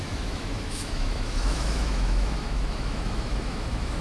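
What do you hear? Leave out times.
City street ambience.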